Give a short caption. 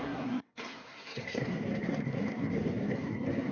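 Drag cars' engines at high revs: a burnout with the revs held, wavering and rising again.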